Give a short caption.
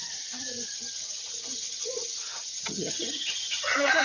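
Meat sizzling on a grill: a steady frying hiss, with faint voices in the background.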